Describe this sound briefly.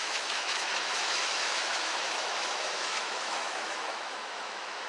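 Street traffic.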